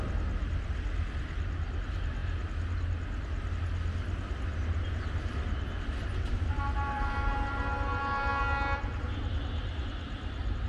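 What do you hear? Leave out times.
Horn of an approaching diesel train sounding two long blasts, each a chord of several steady tones.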